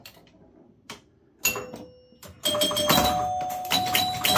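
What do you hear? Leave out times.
Bally Old Chicago electromechanical pinball machine in play: chime bells ring out with each score, among rapid clicking and clatter from its relays, score reels, flippers and bumpers. The clatter comes in bursts.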